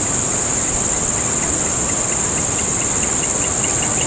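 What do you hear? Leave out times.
Steady high-pitched insect drone from the swamp vegetation.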